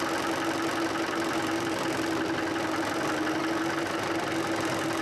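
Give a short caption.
Kubota tractor's diesel engine running, heard from inside the cab.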